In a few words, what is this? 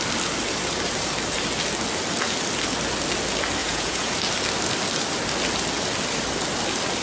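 rain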